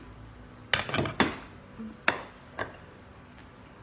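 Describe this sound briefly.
Plates and cutlery clattering on a dining table: about nine sharp knocks and clinks scattered through.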